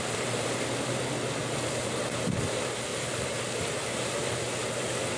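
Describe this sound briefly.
Salt-water brine boiling hard in a bucket, heated by 120-volt AC passed between two metal electrodes (an electrode boiler). It makes a steady bubbling hiss with a low hum underneath.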